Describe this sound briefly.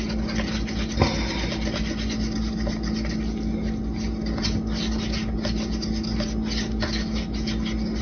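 Wooden craft stick stirring tinted epoxy resin in a mixing cup: a continuous run of light scraping and rubbing against the cup.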